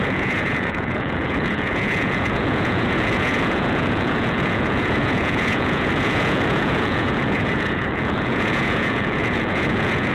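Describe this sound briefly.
Loud, steady wind rush from airflow over a camera towed behind a flying RC slope glider, with a thin, steady high whistle running through it.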